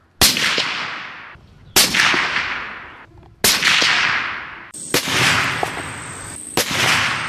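Five rifle shots from a .308 Winchester bolt-action rifle, about a second and a half apart. Each is a sharp crack followed by a long echo that dies away.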